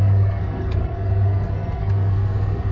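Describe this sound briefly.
Running noise of a moving Amtrak Auto Train heard inside a passenger car.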